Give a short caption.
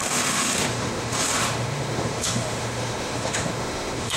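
A wine taster sipping red wine and drawing air through it in his mouth.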